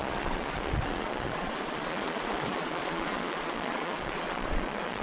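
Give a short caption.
Shallow mountain stream running over a cobble bed: a steady rushing hiss of water, with a few brief low rumbles of wind on the microphone.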